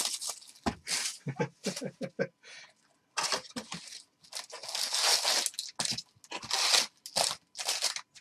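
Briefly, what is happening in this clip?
Foil wrappers of jumbo baseball card packs being torn open and crinkled in repeated, irregular bursts of crackling.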